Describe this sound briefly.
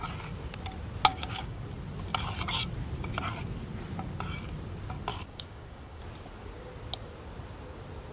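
A spoon stirring porridge oats mixed with water and powdered milk in a stainless steel pot: irregular clinks and scrapes against the metal sides.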